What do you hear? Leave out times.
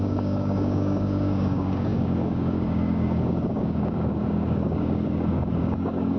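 Small scooter engine running while riding, its pitch rising and falling with the throttle.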